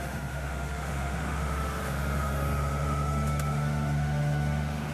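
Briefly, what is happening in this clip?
Rushing river water.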